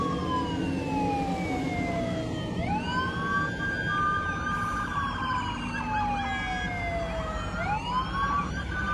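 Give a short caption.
Several police and emergency vehicle sirens wailing at once, each rising and slowly falling in pitch and overlapping out of step with the others, over the low rumble of passing heavy vehicles.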